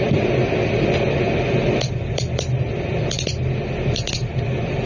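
Sharp metallic clicks of a metal EDC fidget toy being snapped back and forth, about a dozen irregular clicks, some in quick runs of two or three, over a steady hiss.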